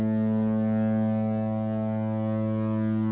warnemünde, westmole - kreuzfahrtschiff läuft aus
warnemünde, westmole: kreuzfahrtschiff läuft aus